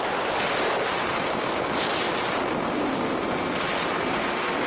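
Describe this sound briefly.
Steady rush of wind on the microphone of a moving motorcycle, with the bike's engine running underneath.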